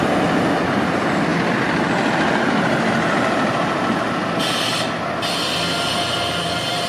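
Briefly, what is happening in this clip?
Korail diesel passenger train moving through the station and pulling away, a steady rumble of engine and wheels on the rails that slowly fades.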